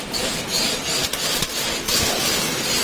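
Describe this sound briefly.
Steady crackling hiss of wire-feed arc welding on the steel hooklift subframe.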